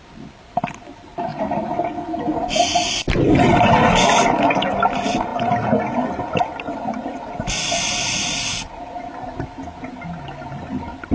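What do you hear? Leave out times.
A scuba diver breathing through a regulator underwater: a short high hiss on each inhale and a long bubbling rush of exhaled bubbles, about four breaths.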